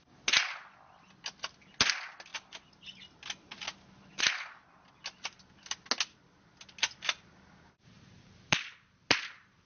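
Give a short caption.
.22 rimfire rifles firing: about seven sharp cracks at irregular intervals, each with a short fading echo. Lighter pops and clicks fall between them.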